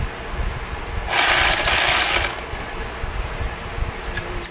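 Portable overlock edging machine running in two short bursts: a brief one at the start and a longer one of about a second near the middle. A few light clicks follow near the end.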